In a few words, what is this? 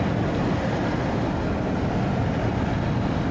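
ferry engine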